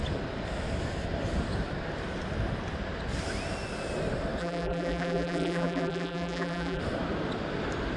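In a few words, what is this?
wind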